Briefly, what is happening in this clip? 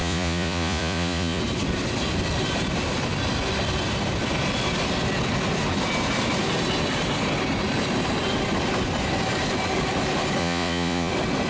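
Freight cars of a long train (covered hoppers and tank cars) rolling past close by. The wheels make a steady clattering roll on the rail, with faint high squeals from the wheels now and then.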